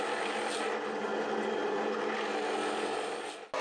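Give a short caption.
Benchtop drill press with a brad-point bit running and boring into wood, in several passes.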